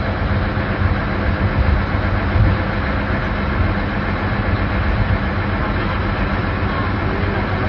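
Cog railway locomotive's engine idling with a steady low hum.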